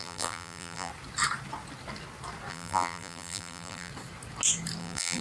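A person chewing and lip-smacking while eating fried chicken wings in a hot spicy honey sauce: scattered short, wet smacks and clicks, the loudest a pair about four and a half and five seconds in.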